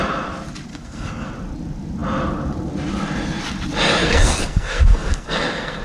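A person breathing heavily, with several separate audible breaths, and a short low thump about four and a half seconds in.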